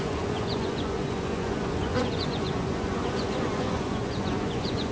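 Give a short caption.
Honey bees buzzing at a hive entrance, a steady, even hum from many bees coming and going.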